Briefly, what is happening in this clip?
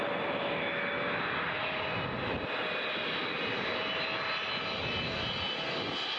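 Boeing 777-300ER's GE90-115B turbofan engines on landing approach, flying directly overhead.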